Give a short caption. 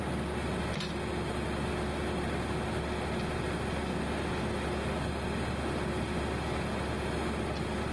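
Case 580L Series 2 backhoe's turbo diesel engine running steadily as the backhoe arm digs and pushes through brush, with a few short sharp clicks.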